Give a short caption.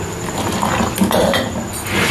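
Metal kitchen tongs clinking and knocking against a tawa griddle and the gas stove at irregular intervals as a paratha is picked up and lifted off the griddle.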